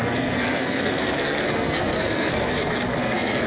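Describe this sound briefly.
Motorcycle engines running under way, with wind rushing over a helmet-mounted camera microphone.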